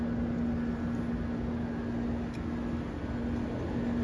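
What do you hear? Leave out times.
Outdoor heat pump units running.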